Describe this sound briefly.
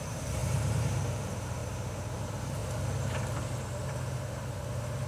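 Pickup truck engine revving as the truck reverses away, growing fainter.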